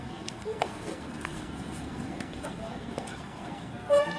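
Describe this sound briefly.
Voices of players and spectators around an outdoor kabaddi court.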